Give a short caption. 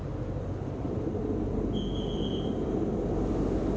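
Ordinary passenger train heard from inside a third-class coach as it runs along the track.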